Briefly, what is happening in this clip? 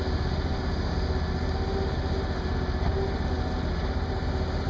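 John Deere combine harvesting corn: a steady mechanical drone from its engine and threshing machinery, with a constant hum that holds one pitch.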